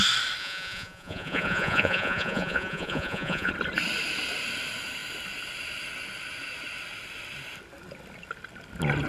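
Scuba regulator breathing heard underwater: a stretch of bubbling exhaled air, then a long hissing inhalation through the regulator, and bubbling again near the end.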